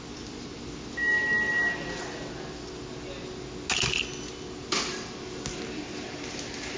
Soundscapes > Indoors
Public cafe area sounds.
Cafe, Beeping, Ambience